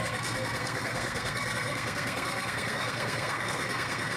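A boat engine idling steadily, with an even, rapid beat.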